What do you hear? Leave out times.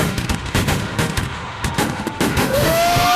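Fireworks display at close range.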